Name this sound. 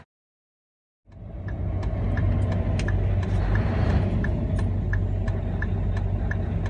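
truck engine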